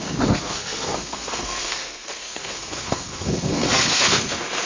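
Skis hissing and scraping over snow through a series of turns, mixed with wind rushing over the microphone. The loudest swish comes about four seconds in.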